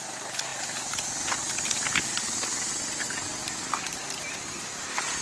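Outdoor ambience: a steady high hiss with scattered short clicks and chirps.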